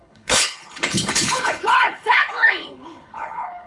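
A sudden crash of something breaking about half a second in, followed by high-pitched yelling and cries that fade out near the end.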